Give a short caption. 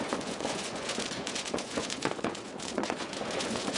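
Aerial fireworks bursting overhead.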